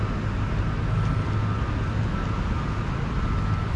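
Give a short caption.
Wind rumbling on the microphone over a steady outdoor rush of noise, with a faint steady high tone running through it.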